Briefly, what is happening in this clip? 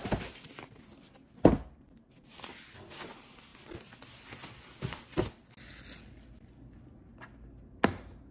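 Cardboard box being opened: a small blade slitting packing tape, tape tearing and cardboard flaps scraping open.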